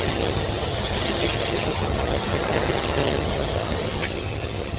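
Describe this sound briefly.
Amtrak Pacific Surfliner passenger train led by an F59PHI diesel-electric locomotive, approaching and passing at speed.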